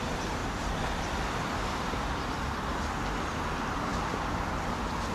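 Steady road traffic noise from cars, an even rushing hum with no single vehicle standing out.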